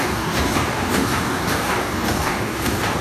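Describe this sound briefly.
YFMA-1080 fully automatic high-speed thermal film laminating machine running at production speed: a steady mechanical clatter and drone, with many sharp clicks throughout as printed sheets are fed and carried through.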